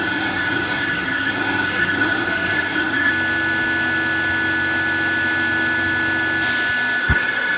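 Steady machine hum with a thin high whine over it. About six and a half seconds in, the lower part of the hum cuts out, followed by a brief hiss and a single click.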